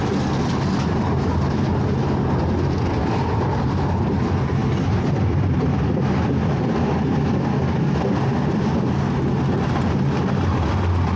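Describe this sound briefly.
Small SBF Visa family coaster train running along its steel track, with a steady rumble and rattle of wheels and cars heard from on board.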